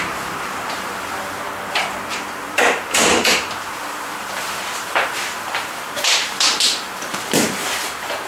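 Front door pushed shut, its latch clicking and the door knocking into the frame about two and a half seconds in. Scattered knocks and clicks follow as a bag is handled and set down.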